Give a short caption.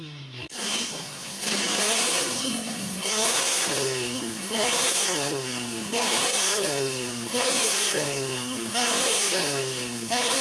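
Car engine revved over and over through a custom-built aftermarket exhaust: short throttle blips.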